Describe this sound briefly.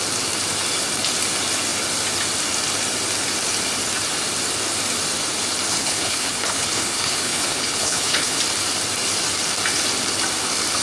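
Shrimp sizzling steadily in hot oil in a stainless steel sauté pan, with a few sharp clicks of metal tongs against the pan as the pieces are turned.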